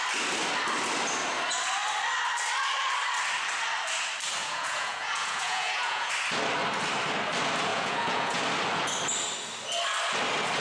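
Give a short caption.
Volleyball rally in an echoing sports hall: the ball thudding as it is struck and hits the floor, over continual shouting voices.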